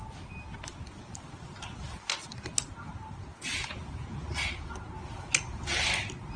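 Pencils being handled and laid down on a paper notebook: light clicks and taps of the pencils, with short rustles of hands brushing the paper, the rustles coming several times in the second half.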